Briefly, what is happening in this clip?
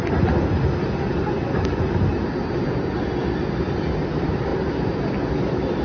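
R142 subway train running through a tunnel, heard from inside the car: a steady rumble of wheels on rail with a few sharp clicks along the way.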